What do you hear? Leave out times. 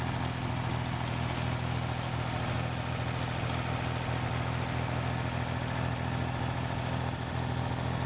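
Rebuilt Corvair 140 hp air-cooled flat-six running steadily at a fast idle, cold with the chokes on, exhausting through a single muffler.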